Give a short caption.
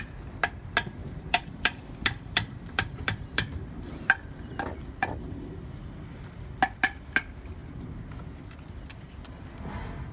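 Steel mason's trowel tapping on concrete block as a block is set in its mortar bed.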